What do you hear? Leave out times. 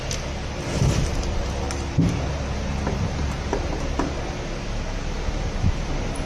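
Hand screwdriver turning a screw to fasten a stand leg onto the back of a TV, with scattered small clicks and knocks of the screw and stand.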